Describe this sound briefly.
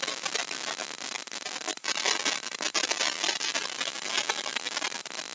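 Compact trim router running and cutting a mortise into hardwood: a steady rushing noise that swells and dips as the bit bites into the wood.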